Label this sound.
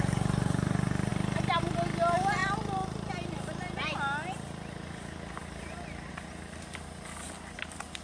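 vehicle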